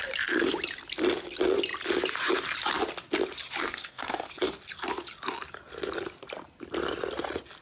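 Ball of ice being broken apart by hand, with dense irregular crackling and crunching and repeated short wet crunches about every half second.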